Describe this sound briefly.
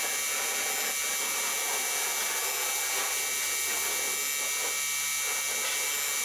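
A small electric power tool running steadily, with irregular scratchy noise over its hum.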